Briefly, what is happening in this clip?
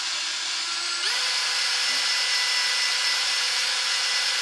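Cordless drill running at speed, its motor whining steadily as it spins against the variator fan of a Yamaha Axis 90 scooter to sand it smooth.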